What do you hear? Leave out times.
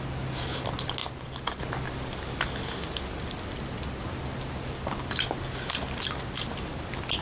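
Chewing of raw salmon sashimi, with scattered mouth smacks and clicks throughout and a few short breathy sounds.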